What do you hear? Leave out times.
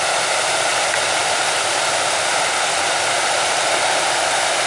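Small creek waterfall: water spilling over rocks in a steady, even rush.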